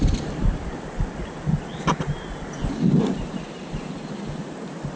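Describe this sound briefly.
Baitcasting reel.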